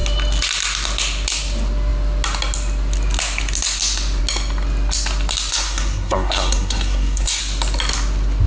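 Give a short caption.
Hard lobster shell cracking and snapping as it is broken apart by hand.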